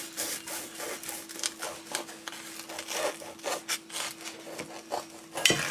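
A long bread knife sawing back and forth through a crusty, seed-topped baked bagel, a rasping scrape with each stroke. A louder knock comes about five and a half seconds in.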